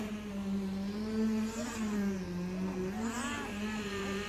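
Concrete poker vibrator running in wet concrete: a loud, steady motor hum whose pitch sags and recovers slightly as the vibrating head works in the mix.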